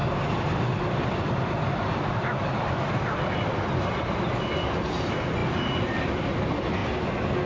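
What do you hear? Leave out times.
Loaded container wagons of a long freight train rolling past close by: a steady rumble of steel wheels on rail.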